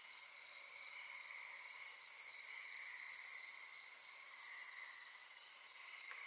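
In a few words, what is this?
cricket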